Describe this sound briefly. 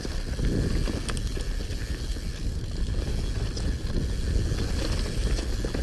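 Hope HB160 full-suspension mountain bike riding down a forest singletrack: a steady low rumble of wind on the camera microphone and tyres rolling over dirt and roots, with scattered sharp clicks and rattles from the bike over bumps.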